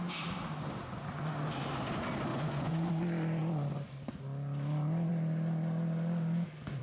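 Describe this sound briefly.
Rally cars on a gravel stage passing one after another, engines revving hard. The engine pitch climbs through each gear and drops sharply at every shift or lift, many times over.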